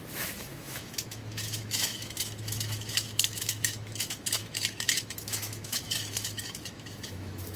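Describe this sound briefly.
Tent poles clicking and clattering, with the rustle of the tent's carry bag and fabric, as a canvas tent is unpacked and laid out.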